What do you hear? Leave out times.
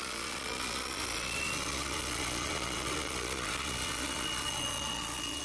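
ALIGN TB70 electric RC helicopter spooling up.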